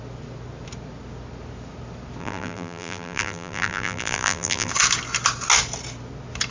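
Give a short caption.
Plastic candy-kit packaging being cut and torn open: small snips of scissors through a foil-plastic bag.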